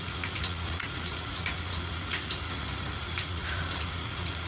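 Steady background noise in a small tiled bathroom: a low hum under an even hiss, with scattered faint clicks and crackles.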